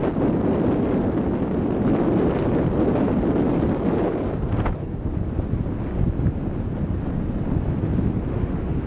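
Wind buffeting a GoPro's microphone on a moving vehicle, loud and steady, with low vehicle rumble beneath; it eases a little about halfway through.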